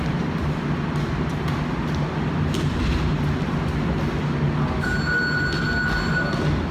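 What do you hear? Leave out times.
Steady low hum and rumble of background noise.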